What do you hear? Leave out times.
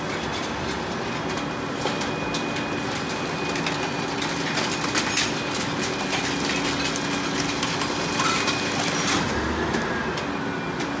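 Rear-loader garbage truck working, its engine running with a steady whine from the packer hydraulics.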